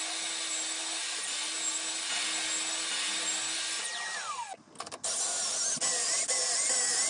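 DeWalt 10-inch table saw running while a crosscut sled is pushed through, then switched off: its whine falls away as the blade coasts down about four and a half seconds in. A second steady burst of machine noise with a wavering whine follows.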